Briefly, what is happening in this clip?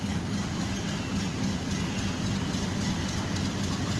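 Pakistan Railways passenger train: a steady low engine hum with a continuous rumbling noise over it.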